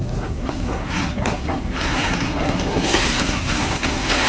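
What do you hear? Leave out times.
Soapy foam sponge squeezed and kneaded by hand in a basin of suds: wet squelching and crackling foam in uneven swells.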